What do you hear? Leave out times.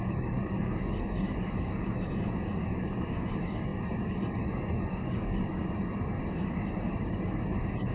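Steady noise inside a moving car's cabin: an even road and engine drone with a low hum, and the air conditioning blowing.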